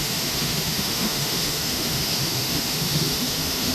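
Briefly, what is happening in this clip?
Shallow mountain stream flowing over granite rocks: a steady rushing of water, with a steady high hiss above it.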